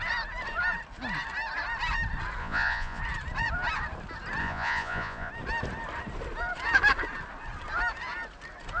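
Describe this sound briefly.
Huge flocks of snow geese calling all at once overhead: a dense, unbroken chorus of overlapping high honks.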